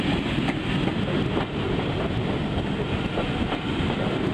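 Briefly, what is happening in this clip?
Passenger coaches of a departing train rolling past, their wheels clattering over the rail joints in a steady rumble.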